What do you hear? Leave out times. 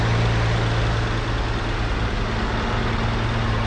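1949 Chevrolet 3800 truck's 235 cubic-inch inline-six idling steadily.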